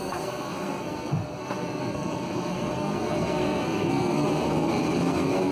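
Southern Class 377 Electrostar electric multiple unit pulling away from the platform, its traction motors whining and rising in pitch as it gathers speed, getting steadily louder. A single knock about a second in.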